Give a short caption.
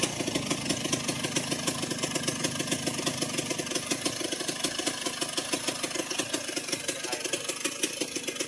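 Vintage Vespa VBB's two-stroke single-cylinder engine idling at a stop with a steady, even pulsing beat.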